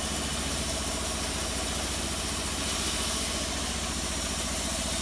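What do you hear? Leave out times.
Band sawmill running steadily with no cut under way, its drive giving a constant low hum.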